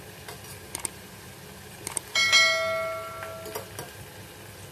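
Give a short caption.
Potatoes sizzling in hot oil.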